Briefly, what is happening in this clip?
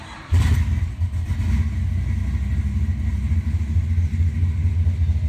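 Big-block V8 of a 1969 Chevrolet Chevelle running, heard from inside the car.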